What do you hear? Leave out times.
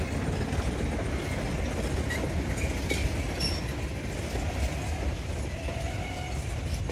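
TEM2 diesel shunting locomotive approaching and passing at close range.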